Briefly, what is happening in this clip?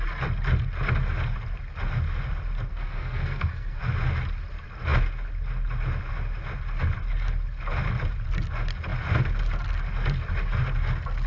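Wind buffeting the microphone over water rushing and splashing against the hull of a small Sunfish sailboat as it sails through choppy water, with frequent short slaps of spray.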